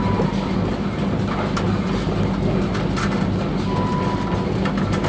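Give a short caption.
Commutator slotting machine running: a steady motor hum with scattered light clicks and knocks of parts being handled.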